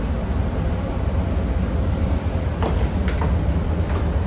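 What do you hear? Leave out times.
Interior of a Siemens P2000 light-rail car: a steady low rumble.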